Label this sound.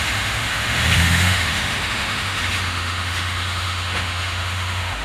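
car engine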